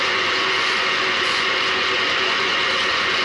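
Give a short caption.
Engine-driven drum concrete mixer running steadily at a constant pitch.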